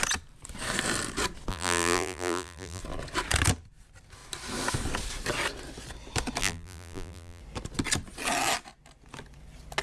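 Cardboard box being opened by hand: the tape seal pulled free and the cardboard flaps scraping and rubbing, in two long stretches with a short break about four seconds in.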